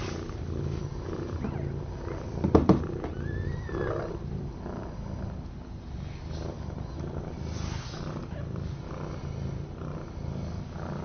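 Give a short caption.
Mother cat purring steadily just after giving birth.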